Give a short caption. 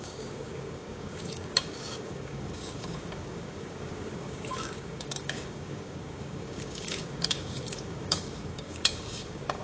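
Soaked rice being tipped into a metal pot of boiling milk: scattered clinks and taps against the pot over a steady low rumble.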